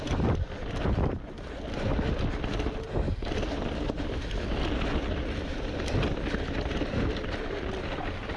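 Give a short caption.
Wind buffeting the microphone at riding speed over the rattle and frequent knocks of a mountain bike running over rough trail.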